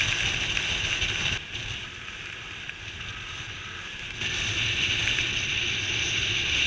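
Wind rushing over the microphone of a moving motorbike at road speed, over a low engine rumble. It drops quieter suddenly about one and a half seconds in and grows louder again about four seconds in.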